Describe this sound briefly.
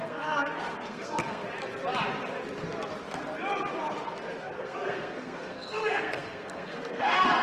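Indoor futsal being played in a reverberant sports hall: the ball is kicked and bounces on the floor, shoes squeak briefly on the court several times, and players call out.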